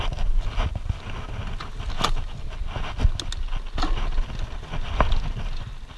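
Mountain bike riding over a rocky dirt trail: tyres rolling with a steady low rumble, and irregular clacks and rattles as the bike bounces over rocks and roots.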